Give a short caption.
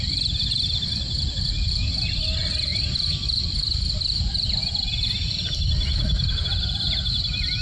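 Crickets or other insects chirring in a steady, fast-pulsing high chorus.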